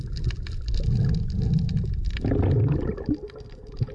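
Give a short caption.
Underwater sound picked up through a camera housing.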